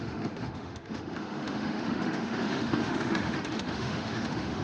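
Fisher-Price Power Wheels Barbie Jeep driving on rough asphalt: a steady rumbling clatter of its hard plastic wheels on the pavement together with its electric drive motors and gearboxes running, now powered by a DeWalt 20V battery. It gets louder about a second in as the jeep comes closer.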